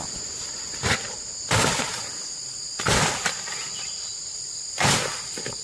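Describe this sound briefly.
Steady high chirring of crickets.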